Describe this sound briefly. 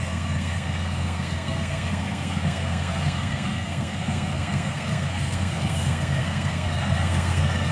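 Motor grader's diesel engine running as it approaches, growing steadily louder.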